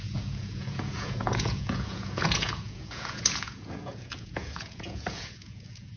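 Water at a rolling boil in a pot, bubbling steadily, while diced potatoes are scraped off a plastic cutting board and dropped into it, giving a run of splashes and scrapes through the middle and a sharp knock about three and a half seconds in.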